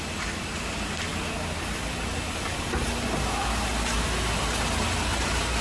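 A car engine idling with a steady low rumble, growing louder from about two and a half seconds in, with a few faint clicks over it.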